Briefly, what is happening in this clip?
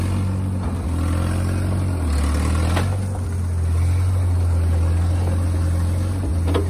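Schield Bantam T35 cable excavator's LeRoi gasoline engine running steadily under load as the machine digs, lifts and swings its bucket, its note swelling and easing with the work. A few sharp clanks of the bucket and cable rigging.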